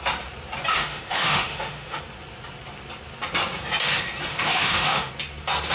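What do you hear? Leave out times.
Pots and pans being handled.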